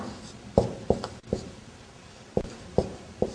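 Marker pen writing on a whiteboard: a string of short strokes and taps at irregular spacing, several in the first second and a half, then a pause, then a few more near the end.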